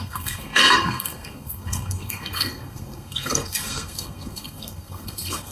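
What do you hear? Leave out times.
Table eating sounds: a fork and spoon clinking and scraping on plates, with chewing between.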